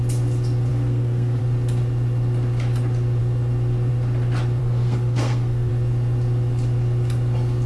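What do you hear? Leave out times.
Scattered, irregular key clicks of someone typing on a computer keyboard while searching for a link, over a steady low hum.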